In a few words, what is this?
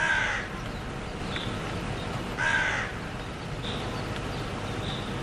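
crow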